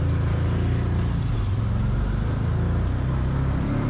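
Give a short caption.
Auto-rickshaw's small engine running under way, heard from inside the open cabin: a loud, steady low rumble whose pitch rises and falls as the driver speeds up and eases off.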